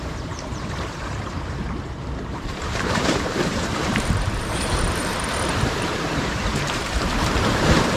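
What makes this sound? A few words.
wind and waves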